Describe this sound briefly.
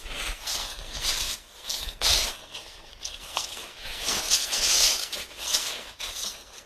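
Irregular rustling and scraping bursts from a sheep's curly wool fleece rubbing against the microphone at close range.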